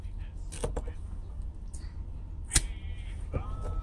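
Light metal clicks as the screw cap of a mini keychain kerosene lighter is worked off, then one sharp click near three seconds in as the lighter is struck and lights. A steady low hum runs underneath.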